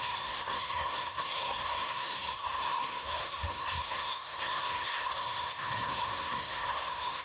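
Electric hand mixer running at a steady speed, its beaters whisking egg yolks and sugar in a glass bowl: a constant motor whine over a hiss.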